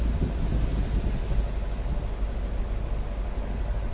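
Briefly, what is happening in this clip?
Jeep Cherokee XJ driving slowly up a dirt track: a steady engine and tyre rumble picked up by a camera on the hood, with wind buffeting the microphone.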